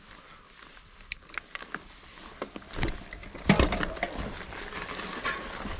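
Mountain bike clattering over rough ground: scattered light clicks, then a couple of hard knocks about three and three and a half seconds in, after which a louder steady rattle and rolling noise goes on.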